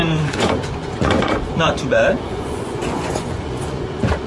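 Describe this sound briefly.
A man's voice in short snatches, not making out words, with a couple of light knocks and a steady low hum underneath.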